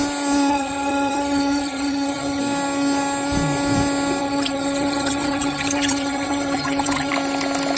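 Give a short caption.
Small DC motor water pump running with a steady high whine.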